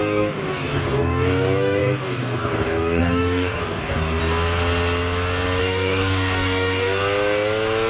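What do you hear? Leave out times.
Single-cylinder 250cc two-stroke engine of a 1972 Polaris Colt race snowmobile running under way, its pitch dropping and climbing again several times as the throttle is eased off and opened. It is on an early test run after a rebuild, and the owner felt the engine still needed carburettor tuning.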